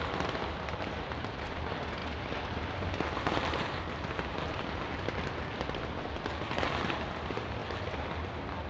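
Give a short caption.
A fireworks display going off: sharp bangs.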